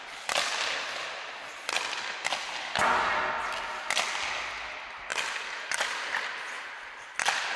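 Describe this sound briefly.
Ice hockey shots.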